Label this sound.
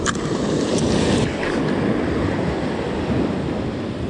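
ocean surf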